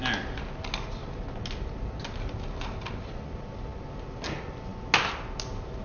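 Irregular small clicks and knocks from scanning equipment and its cables being handled and set down, with the sharpest knock about four and a half seconds in.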